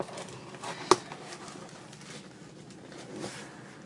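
Kitchen items and packaging being handled and packed into a box: light rustling and small clicks, with one sharp knock about a second in.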